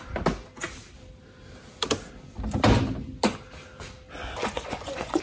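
A few light clicks, then three sharp knocks about half a second apart, and faint shuffling: a lidded container of green juice being handled.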